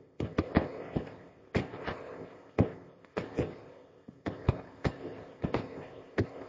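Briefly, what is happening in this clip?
A 60-shot aerial firework cake (sky shot) firing in succession.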